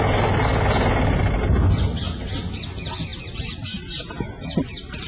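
Many small birds chirping in quick, short, falling chirps. Before them, a steady rumbling noise ends with a sharp knock a little under two seconds in.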